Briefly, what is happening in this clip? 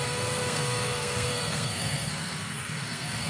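Hoover Z400 upright vacuum cleaner motor running steadily with its brush roll on, giving a steady whine.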